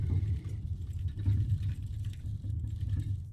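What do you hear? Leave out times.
Cabin of a moving intercity bus: steady low engine and road rumble.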